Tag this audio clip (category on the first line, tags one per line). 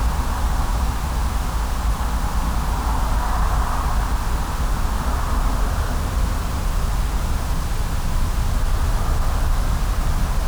Soundscapes > Nature
nature
alice-holt-forest
meadow
soundscape
field-recording
raspberry-pi
natural-soundscape
phenological-recording